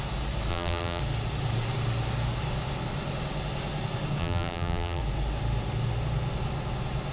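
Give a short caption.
Heavy truck's engine running steadily, a low drone heard inside the cab while it rolls slowly.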